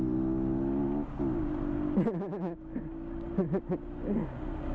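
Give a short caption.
Honda ADV 150 scooter's single-cylinder engine running steadily under way, with low rumble on the microphone.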